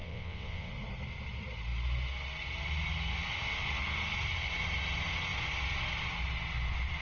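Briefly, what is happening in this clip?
Vehicle driving along a paved road, heard through a low-mounted camera: a steady, heavy low rush of wind buffeting the microphone mixed with tyre and road noise.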